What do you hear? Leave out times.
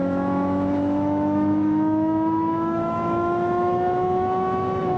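Nissan Z's V6 engine heard from inside the cabin at full throttle on track.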